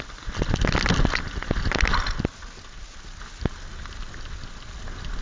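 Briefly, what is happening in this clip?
Nukeproof mountain bike rolling down a bumpy grass slope with the camera mounted on it, rattling and knocking.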